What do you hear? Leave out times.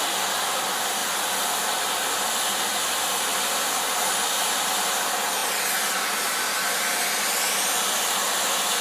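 Steam locomotive 35005 Canadian Pacific, a Merchant Navy class Pacific, with steam hissing steadily.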